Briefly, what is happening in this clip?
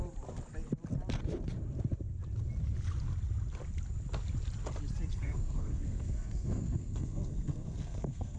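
Wind rumbling on the microphone of a paddle board moving down a river, with water splashing and scattered sharp knocks throughout. Indistinct voices come and go.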